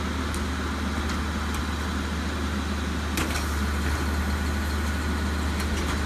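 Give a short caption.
Crane Carrier garbage truck's diesel engine running steadily while its Leach rear-loader's cart tippers dump plastic refuse carts into the hopper. Several knocks and bangs of the carts against the tippers and hopper are heard.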